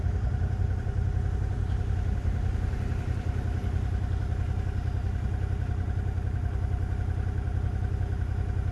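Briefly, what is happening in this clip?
Motorcycle engine idling steadily close by, an even, unchanging low running sound.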